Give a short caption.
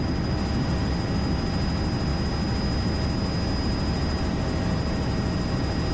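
Helicopter in flight: the loud, steady drone of rotor and engine, with a constant high whine above it.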